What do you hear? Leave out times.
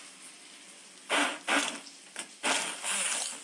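Hand-held stick blender puréeing soft tomatoes in a plastic bowl, its motor whirring in repeated short bursts as the blade churns the pulp.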